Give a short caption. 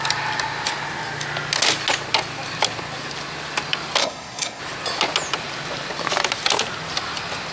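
Thin split-bamboo strips clicking and clattering against each other and the concrete as they are woven into a lattice panel.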